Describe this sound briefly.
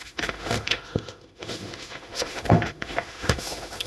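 Paper pages of an instruction booklet being turned and handled by fingers: soft rustling with short crisp snaps of paper.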